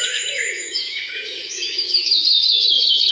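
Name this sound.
chalk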